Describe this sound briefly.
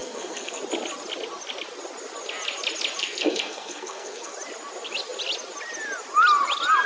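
Outdoor birdsong.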